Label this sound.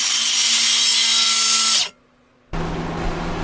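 drill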